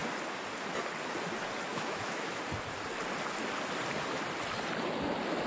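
Fast river water rushing over rocks in a white-water rapid, a steady rushing noise close around a canoe, growing a little louder near the end.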